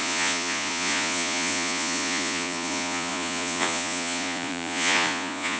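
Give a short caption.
Rothenberger R600 sectional drain-cleaning machine's electric motor running steadily, spinning its spring cable in the drain.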